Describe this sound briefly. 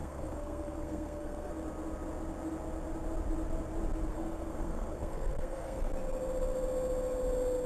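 New Flyer C40LFR transit bus heard from inside the cabin while under way: the Cummins C Gas Plus engine and Voith D864.3 transmission running with a low rumble and a steady drivetrain whine.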